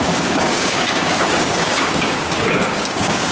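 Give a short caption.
Hamrick Model 300D case packer running.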